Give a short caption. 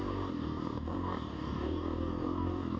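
Dirt bike engine running steadily as it is ridden along a trail, with small rises and falls in pitch and no sharp revving.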